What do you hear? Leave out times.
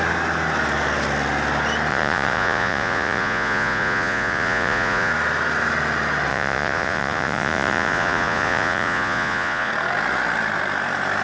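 Sonalika tractor's diesel engine running hard under heavy load while pulling a wide disc harrow through sand.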